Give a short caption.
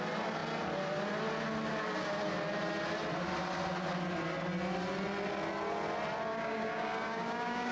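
Engines of several compact dirt-track race cars running hard on the oval, overlapping and rising and falling in pitch as the cars rev, lift and pass.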